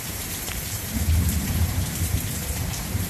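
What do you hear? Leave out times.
Heavy rain pouring steadily in a thunderstorm.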